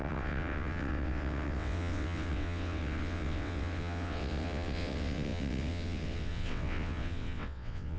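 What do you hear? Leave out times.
Wind rushing over the microphone of a handlebar-mounted camera on a moving bicycle, with a low hum from the tyre on asphalt.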